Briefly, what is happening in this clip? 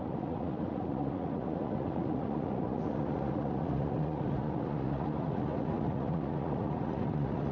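Steady road and engine noise of a moving vehicle, growing slightly louder.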